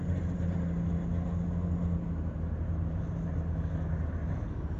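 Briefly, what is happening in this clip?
Heavy diesel mining machinery running: a Cat 6020 hydraulic mining shovel and haul trucks loading coal, a loud steady low drone whose tones shift as the machines work.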